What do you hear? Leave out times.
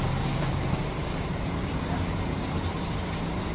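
Diesel railcar engine running with a steady low hum, heard inside the passenger car.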